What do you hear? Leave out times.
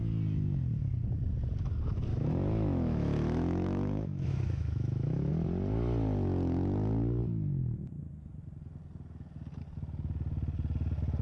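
GR7 250 dirt bike engine revving hard, its pitch climbing and dropping several times as the rider accelerates through the gears.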